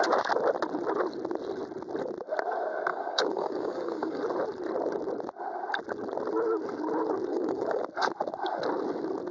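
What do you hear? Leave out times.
Churning river whitewater heard muffled from inside a waterproof camera housing that is mostly underwater: a steady, loud low rushing.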